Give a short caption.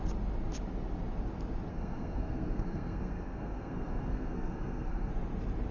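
Steady low road noise inside a moving car's cabin, from tyres and engine while driving.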